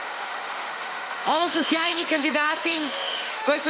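Studio audience applauding, with a woman's voice starting to speak over the applause about one and a half seconds in.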